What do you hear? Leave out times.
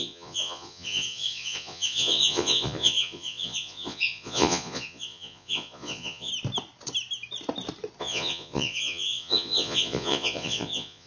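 Ayam Cemani chicks peeping constantly, many short high chirps overlapping.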